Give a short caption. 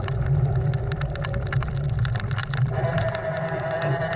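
Golf car running steadily while pushing snow with a front-mounted plow blade, with clicks and rattles as the blade scrapes along the pavement.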